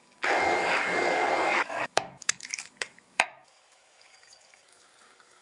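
A blender motor runs steadily for about a second and a half, then stops. It is followed by a quick run of sharp clicks and knocks, the loudest at the start and end of the run.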